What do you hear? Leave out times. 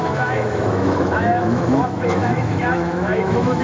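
Folkrace cars racing on a dirt track, several engines revving up and down repeatedly as the drivers lift and open the throttle through the corners.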